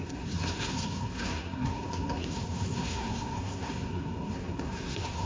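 Silicone spatula stirring mini marshmallows into thick melted chocolate in a stainless steel bowl, quiet, with a few faint clicks.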